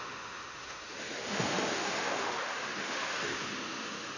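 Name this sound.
rushing noise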